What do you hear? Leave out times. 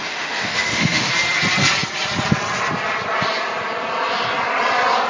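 RC model jet's turbine engine passing overhead.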